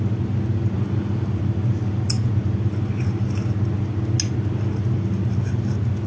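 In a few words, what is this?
pocket watch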